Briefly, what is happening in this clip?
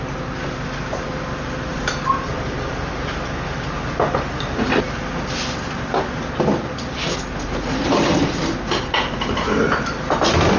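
Kitchen clatter at a soup counter.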